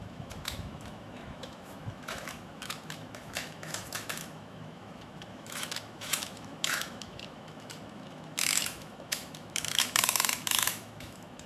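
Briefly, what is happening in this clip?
Plastic Beyblade launchers and tops being handled and fitted together: scattered clicks.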